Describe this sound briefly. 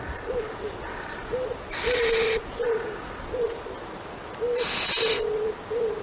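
Little owl chick giving its rasping hiss.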